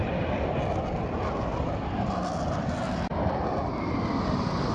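KAI T-50B jets flying overhead, their turbofan engines making a loud, steady rushing roar. The sound breaks off for an instant a little over three seconds in, then carries on.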